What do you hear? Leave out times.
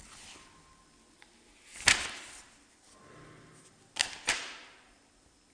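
Paper pages of a book being leafed through: a few sharp page flips and rustles.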